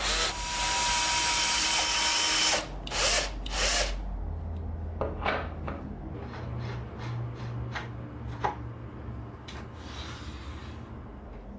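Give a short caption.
Power drill driving screws to fix a steel lathe faceplate to a wood blank, in several loud bursts with a whine.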